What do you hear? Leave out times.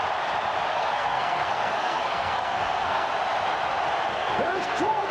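Basketball arena crowd noise, a loud steady roar of cheering throughout, with sneakers squeaking on the hardwood court and the occasional thud of the ball bouncing.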